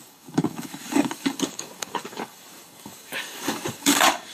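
Clear plastic storage box of RC car parts being handled and shifted: scattered light knocks and rattles, with a louder rustle about four seconds in.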